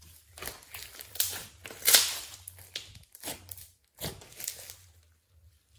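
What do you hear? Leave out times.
Hands squeezing, folding and stretching a lump of glossy slime.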